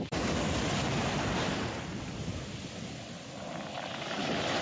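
Small waves breaking and washing up the shore close to the microphone, with wind on the microphone. The wash eases a couple of seconds in and builds again near the end.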